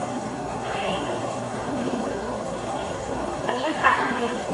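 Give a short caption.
Indistinct voices and room noise.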